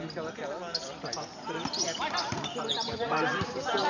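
Volleyball being struck by players' hands during a rally on a hard court: a few sharp slaps, the clearest about two seconds in and near the end, over the voices of players and onlookers.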